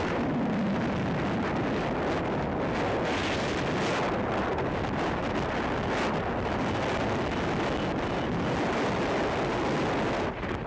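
Loud, steady wind rushing over the microphone as the camera moves along a road at speed.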